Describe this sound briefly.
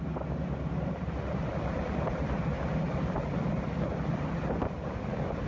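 Twin outboard engines of a rescue boat running steadily underway. Wind buffets the microphone, and irregular slaps and splashes come from the hull running through choppy water.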